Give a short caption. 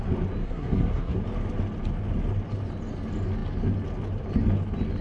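Low rumble and gusty buffeting on a bicycle-mounted action camera's microphone as the bike rolls slowly over pavement: wind on the mic and tyre noise, rising and falling in irregular surges.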